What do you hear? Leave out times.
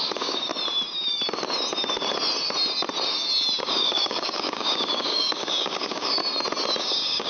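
Fireworks finale barrage: a dense, unbroken stream of bangs and crackling from many shells at once. Many short whistles falling in pitch run over it throughout.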